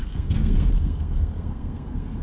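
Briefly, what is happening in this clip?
Car driving on a wet road, heard from inside the cabin.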